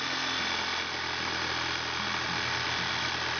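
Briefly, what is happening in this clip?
Blue electric jigsaw running steadily with a high whine as it cuts around a car tyre's sidewall beside the steel wheel rim, to free the tyre from the wheel.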